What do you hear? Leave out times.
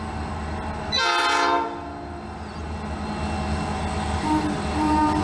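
81 class diesel-electric freight locomotive, whose EMD V16 two-stroke engine is running steadily and growing louder as the train approaches.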